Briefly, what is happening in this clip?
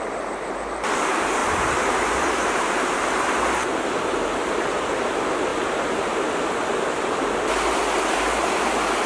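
Steady rushing of a shallow flowing stream.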